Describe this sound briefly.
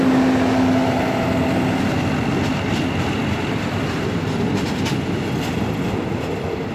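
GEK-class diesel-electric locomotive 4031 passing close by with its engine running at a steady drone.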